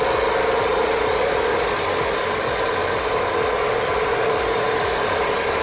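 A small engine idling: a loud, even drone with a strong steady hum and no change in speed.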